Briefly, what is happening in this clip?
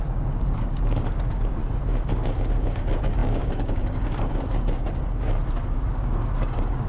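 Steady low wind rumble on the microphone of a bicycle-mounted camera while riding, mixed with tyre and road noise and the sound of motor traffic on the street, with occasional short knocks from bumps in the pavement.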